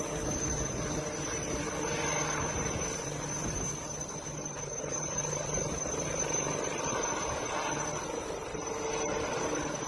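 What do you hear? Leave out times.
HAL Light Utility Helicopter's single engine and rotors running as it lifts off the pad into a hover: a steady rotor noise with a thin, high, steady turbine whine over it.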